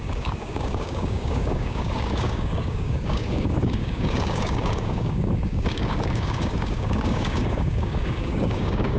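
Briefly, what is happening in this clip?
Wind buffeting the microphone during a mountain-bike descent, with the steady rumble of the ride and frequent short knocks and rattles from the bike on the rough trail.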